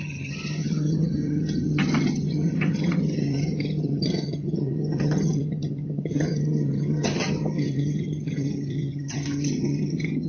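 Passenger train coaches rolling along the track: a low steady drone with scattered sharp wheel clicks.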